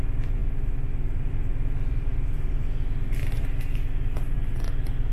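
City bus's diesel engine idling while the bus stands at a red light, a steady low rumble heard from inside the cabin. A few faint clicks and rattles come around the middle.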